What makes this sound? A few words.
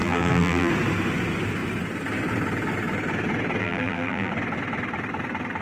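tractor engine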